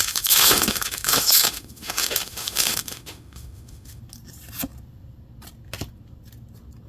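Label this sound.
booster pack wrapper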